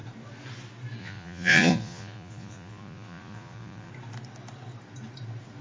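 Rista gravy in an aluminium pot with faint scattered crackles over a steady low hum, and one brief metallic knock against the pot about one and a half seconds in.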